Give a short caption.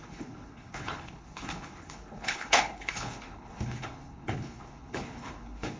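Footsteps on debris-strewn concrete stairs and floor.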